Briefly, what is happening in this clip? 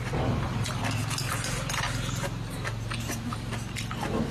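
Close-up eating sounds: wooden chopsticks clicking and scraping against a ceramic bowl and a mouth chewing rice, a string of small sharp clicks and smacks over a low steady hum.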